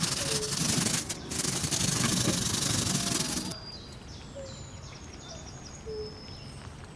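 Wet scrubbing of a derringer's wooden stock and metal parts in a basin of soapy water, loud and steady for about four seconds. It then drops suddenly to quieter brushing, with faint short chirps.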